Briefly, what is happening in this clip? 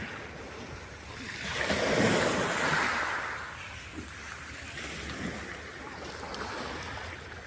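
Small Black Sea waves breaking and washing over a pebble shore.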